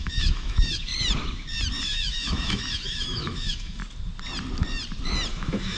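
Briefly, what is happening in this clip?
Many birds chirping together, a dense run of short high calls.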